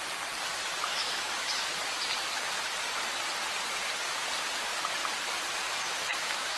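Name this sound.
rain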